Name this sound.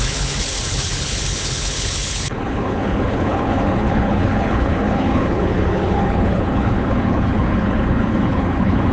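farm machinery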